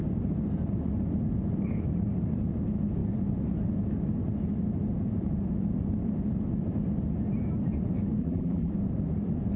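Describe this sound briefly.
Loud, steady vehicle running noise that stays even and unchanging throughout.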